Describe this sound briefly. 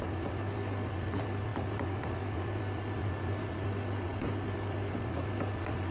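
Kitchen knife slicing button mushrooms on a wooden cutting board: irregular sharp knocks of the blade against the board, over a steady low hum.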